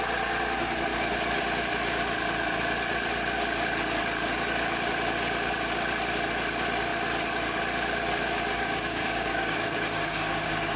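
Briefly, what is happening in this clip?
Porsche 997.2 Turbo S twin-turbo 3.8-litre flat-six idling steadily after a cold start, heard from behind at the exhaust tips.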